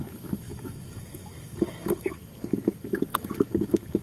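A hand groping in mud and shallow water: irregular wet squelches and small splashes, coming thicker from about two seconds in, with a few sharp clicks.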